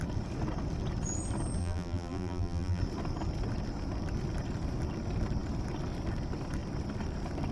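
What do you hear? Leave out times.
Steady low rumble of wind and movement noise on a moving camera's microphone.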